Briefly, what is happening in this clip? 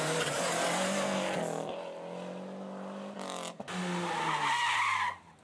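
Classic rally cars driven hard one after another. Their engines rev up through the gears in repeated rising steps, and their tyres squeal as they slide sideways through corners.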